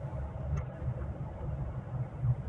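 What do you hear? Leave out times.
Manual car driving slowly in third gear, heard from inside the cabin: a steady low rumble of engine and road that rises and falls unevenly.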